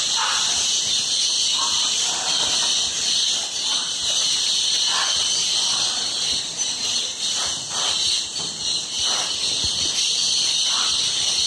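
Steady high-pitched drone of a tropical rainforest insect chorus, with faint short sounds scattered lower down every second or so.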